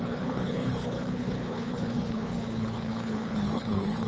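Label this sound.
diesel truck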